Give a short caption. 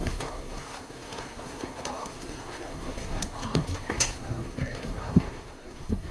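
A class of students getting up and leaving a classroom: chairs and desks knocking and scraping, footsteps and bags shuffling, with indistinct chatter.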